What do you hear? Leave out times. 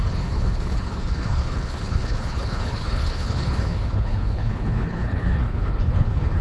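A car driving through city traffic on a wet street.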